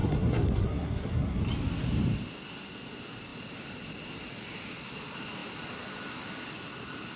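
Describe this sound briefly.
F-15 Eagle's twin Pratt & Whitney F100 turbofans running on the ground, loud, with a steady high turbine whine over the noise.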